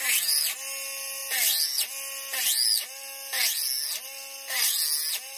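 Small handheld rotary tool running with a steady whine, its pitch dipping about six times, roughly once a second, as the countersink bit is pressed into the screw holes of a wooden fingerboard deck and the motor bogs under the load. Each bite brings a short, high scraping grind of the bit cutting wood.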